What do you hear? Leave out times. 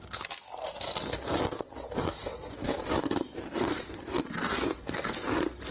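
Crushed ice being chewed close to the microphone.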